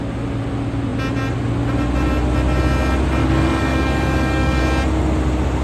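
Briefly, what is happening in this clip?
Diesel semi truck passing close by with its engine running.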